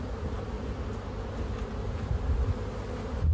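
Honeybees buzzing steadily around an open hive, a constant hum with a faint held tone. A brief low thump about three and a half seconds in.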